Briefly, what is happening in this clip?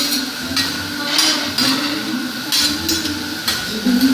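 Metal spatulas clacking and scraping against a steel teppanyaki griddle.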